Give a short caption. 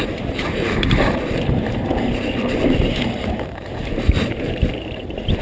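Mountain bike riding fast over a dirt trail: tyres on packed dirt, wind rushing over the microphone, and the bike knocking and rattling over bumps, with louder swells now and then.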